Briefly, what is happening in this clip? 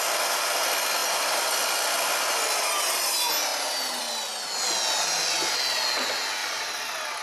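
Evolution R210SMS+ sliding mitre saw running and its blade cutting through a piece of wood.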